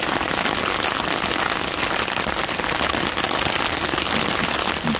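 Rain falling steadily, an even hiss dotted with the small ticks of individual drops.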